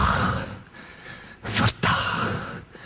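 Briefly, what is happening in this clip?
A man's heavy, strained exhalations close on a handheld microphone.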